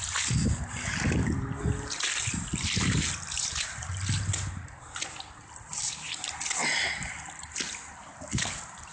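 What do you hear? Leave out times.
Boots stepping in wet quicksand: irregular wet squelches and splashes as the feet sink and pull free, with sharp clicks in between.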